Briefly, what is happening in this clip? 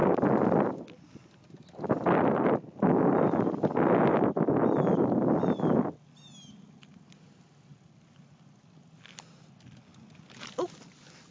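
Loud wind noise on a handheld phone's microphone, coming in long gusts with brief quieter gaps.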